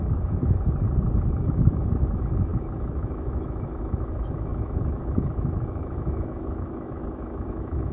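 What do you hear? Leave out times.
Low rumble of a vehicle's running engine heard from a roof-mounted camera, unsteady in level.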